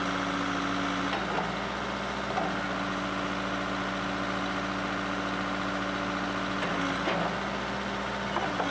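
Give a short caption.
Case 580C backhoe running steadily while its backhoe arm digs and pries at a tree stump. The engine note changes several times as the hydraulics work.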